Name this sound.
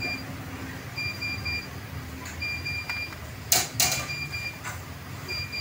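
beep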